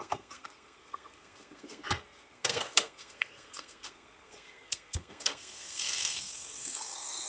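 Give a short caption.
Scattered light taps and clicks.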